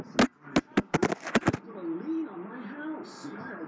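A quickening series of sharp knocks and clicks as the phone recording it is knocked about while being sent down over a banister on a pulley. For the last two seconds a person's voice carries on in the background.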